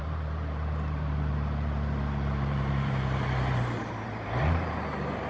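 Road traffic on the overpass: a motor vehicle's engine runs with a steady low hum under a broad hiss of road noise. About four and a half seconds in, the engine note rises briefly.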